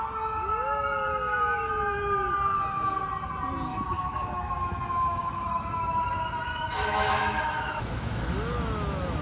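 Emergency vehicle siren wailing in slow falling and rising glides over street traffic, with a loud, roughly one-second blast about six and a half seconds in.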